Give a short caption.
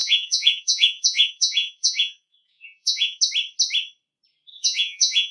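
Common tailorbird calling loudly.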